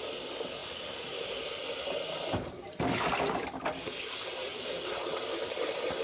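Kitchen tap water running into a blender jar as it is rinsed out, a steady rush that breaks off briefly about two seconds in and then starts again.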